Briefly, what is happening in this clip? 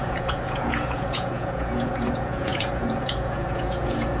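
Close-up eating sounds: chewing, with scattered small clicks and taps from handling food and utensils at the takeout containers, over a low steady hum.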